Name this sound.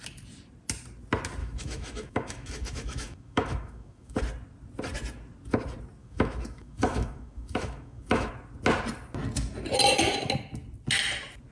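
kitchen knife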